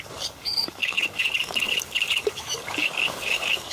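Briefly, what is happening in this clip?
A small bird chirping.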